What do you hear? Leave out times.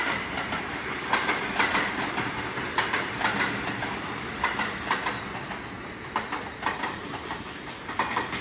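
R46 subway train passing on the express track without stopping.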